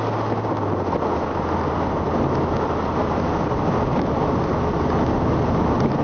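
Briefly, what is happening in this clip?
Audi TT at speed, heard from inside the cabin: a steady loud rush of engine, tyre and wind noise.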